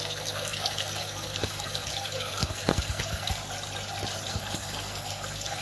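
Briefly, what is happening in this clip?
Small aquarium waterfall spilling from the upper tier into the tank below: a steady splashing trickle with small splashes. A faint low hum from the aquarium's water pump runs under it.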